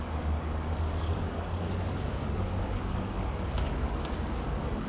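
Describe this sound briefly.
Steady low drone of a diesel multiple unit's underfloor engines as the train draws slowly towards the station.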